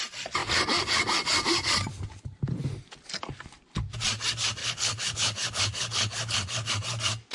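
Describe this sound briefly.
Folding hand saw cutting through a branch of wood in quick, even back-and-forth strokes.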